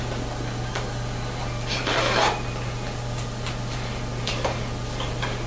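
Soft, irregular clicks and a brief rustle about two seconds in from hands and sweater sleeves moving while signing, over a steady low electrical hum.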